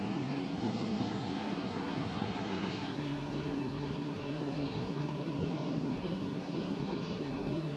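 Steady, even noise of a Boeing 737's jet engines at taxi power, heard from a distance.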